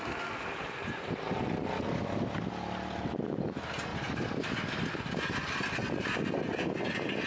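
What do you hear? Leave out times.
Motorcycle engine idling close by while a small car drives past.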